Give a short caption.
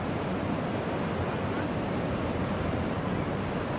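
Whitewater rapids rushing steadily and loudly through a canoe slalom course.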